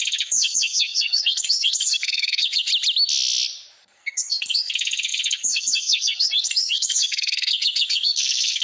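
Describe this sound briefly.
Domestic canary singing: long, high-pitched phrases of fast rolling trills, broken by a few short pauses.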